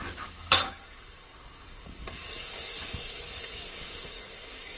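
Wet ground masala paste going into a pan of hot spiced oil: a single knock under a second in, as the mixer jar or spoon meets the pan, then a steady sizzling hiss from a little past two seconds in.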